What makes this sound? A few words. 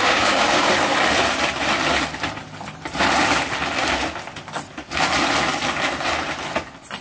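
plastic bag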